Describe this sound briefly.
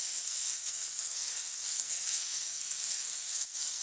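Chopped onion, green chillies, capsicum, tomato and peas sizzling steadily in hot oil in a kadhai as they are stir-fried. A steel spoon scrapes and clinks against the pan again and again.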